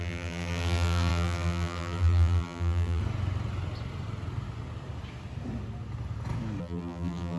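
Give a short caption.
Street ambience while walking: traffic sound over a low rumble.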